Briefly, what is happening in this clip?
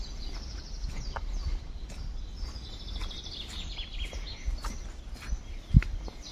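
Songbirds singing in the woodland, several trilled phrases of quick repeated notes, one of them falling in pitch. Underneath are footsteps on a dirt path.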